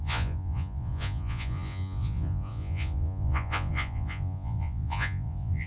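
Scissors cutting and prying at a small plastic toy package: scattered snips, clicks and scrapes, the sharpest about a third of a second in and again about five seconds in, over a steady low hum.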